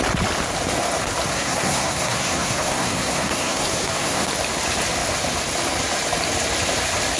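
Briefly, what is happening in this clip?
Heavy rain falling steadily, a dense hiss of many drops.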